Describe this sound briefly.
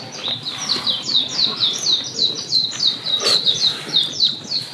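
Small songbirds singing in a chorus, quick runs of short falling chirps repeated over and over.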